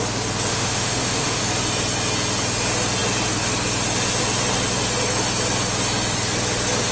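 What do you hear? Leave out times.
Small gasoline engine on a homemade bandsaw mill running steadily at high speed, driving the band blade.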